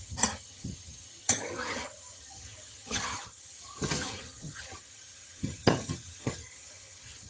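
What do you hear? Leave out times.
Spatula scraping and tapping against a nonstick frying pan as it stirs and chops up scrambled egg with carrots and mushrooms.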